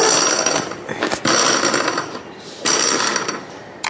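Plastic baby activity-center toys rattling and clicking rapidly, in three short bursts as they are handled.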